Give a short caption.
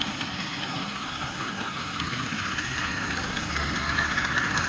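Model diesel locomotive running along the layout track with a steady engine sound that grows louder as it comes close, peaking as it passes.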